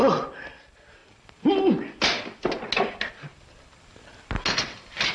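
Irregular knocks and thuds of a staged scuffle with swung sticks, about ten sharp hits in two clusters. A shouted cry falls away at the very start, and a short cry comes about one and a half seconds in.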